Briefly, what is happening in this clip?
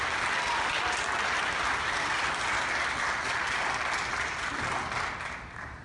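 Audience applauding.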